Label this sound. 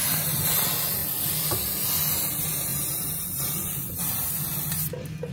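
aerosol can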